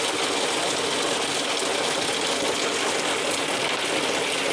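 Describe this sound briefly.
Hailstorm: hail and rain falling steadily, a dense clatter of countless small hailstone impacts.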